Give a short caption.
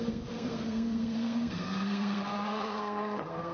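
Rally car engines revving hard as the cars pass one after another, pitch climbing and dropping again through gear changes and lifts.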